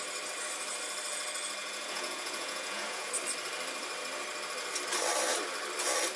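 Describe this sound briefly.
Industrial sewing machine motor running steadily.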